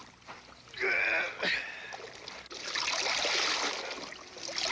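Water splashing in a seal's breathing hole in the sea ice, with a harpoon line running into the hole, in two loud surges, the second near the end. About a second in there is a brief high call that drops sharply in pitch.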